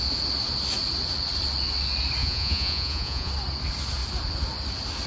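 Steady high-pitched insect chorus, an unbroken drone, over a low rumble.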